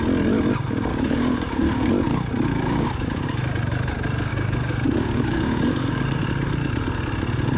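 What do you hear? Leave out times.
Dirt bike engine running close to the microphone on a trail ride, its revs rising and falling constantly as the throttle is opened and closed.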